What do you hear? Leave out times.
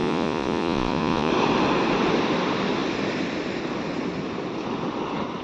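Surf breaking and washing up a sandy beach.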